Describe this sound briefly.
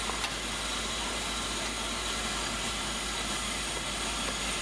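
LMS Black 5 steam locomotive giving off a steady hiss of steam while it is turned on a turntable.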